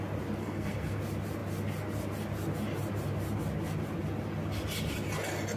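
Kitchen knife sawing through soft rolled dough on a wooden chopping board: faint, quick scraping strokes, about four a second, with a couple of louder scrapes near the end.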